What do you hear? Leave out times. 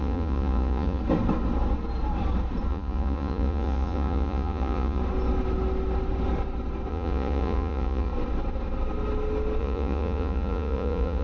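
JR West 221 series electric train running on the track, with a steady low rumble of wheels on rail.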